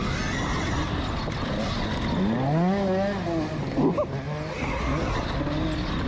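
Wind rush and knobby tyres scrabbling on loose dirt as an electric KTM dirt bike is ridden hard on a motocross track. Over this a dirt bike's engine revs up and down, most plainly about two and a half seconds in.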